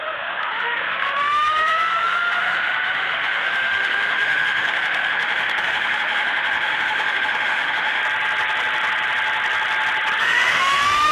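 Radio-controlled Shark 450 model helicopter starting up. Its motor and rotor whine rises in pitch over about two seconds, holds steady, then climbs again near the end.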